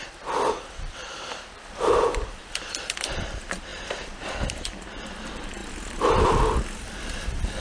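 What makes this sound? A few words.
breathing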